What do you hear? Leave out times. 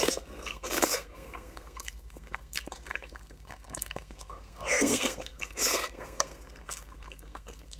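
Close-miked eating of a soft, syrup-covered food from a spoon.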